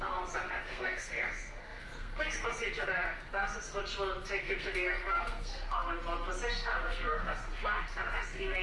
Frankfurt Airport, Germany - (428) Flight announcement at Frankfurt airport
Flight announcement played in the airport shuttle bus.
recorded with Soundman OKM + Sony D100
sound posted by Katarzyna Trzeciak